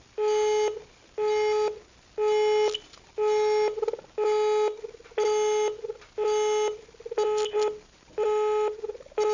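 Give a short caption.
Telephone busy tone from a Siemens phone handset on a blocked call.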